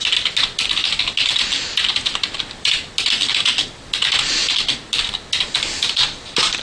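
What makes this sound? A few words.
keyboard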